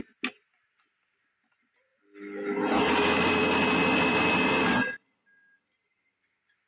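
Two plastic button clicks on a Tefal ActiFry air fryer's control panel, then its fan starts up, builds over about half a second into a steady whoosh, and cuts off about three seconds later.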